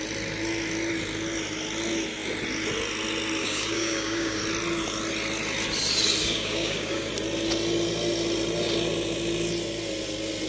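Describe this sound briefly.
Kubota tractor's diesel engine running steadily under load while pulling a plow through the field.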